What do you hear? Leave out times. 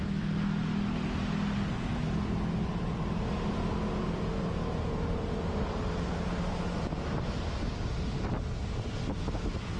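Motor scooter riding on a wet road: wind buffeting the microphone over the engine's steady hum, whose note drifts up and down a little with speed, along with tyre noise on the wet surface.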